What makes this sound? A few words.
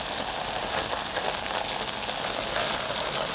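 simmering fruit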